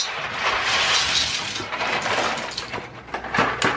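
Dry macaroni poured from a cardboard box into a stainless steel pot of water: a steady rattling hiss of pasta pieces for about three seconds, with a few sharp clicks near the end.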